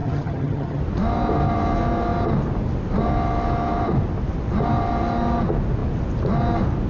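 Car windscreen wipers sweeping over glass wet from the washer spray, with a steady whine during each pass: four passes about a second long, each with a short break between. The blades carry freshly fitted rubber refills.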